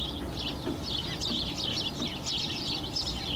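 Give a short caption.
A flock of small songbirds chirping continuously, many quick, high chirps overlapping, heard faintly through a window.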